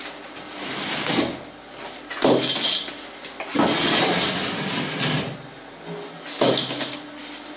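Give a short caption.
Metal straightedge scraping across fresh cement render on a wall in repeated strokes, with a few sharp knocks of the tool between strokes.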